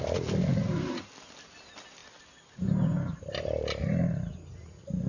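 Jaguars growling and snarling at each other in a rough courtship scuffle between a male and a female. The calls come as a run of short, loud, low bursts, with a lull of about a second and a half a little way in, then several more bursts.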